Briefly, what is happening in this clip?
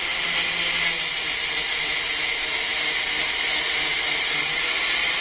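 Electric angle grinder running steadily with a high whine, its disc grinding the protruding screw points flush on a wooden frame and throwing sparks. The pitch wavers slightly as the disc is pressed on and eased off.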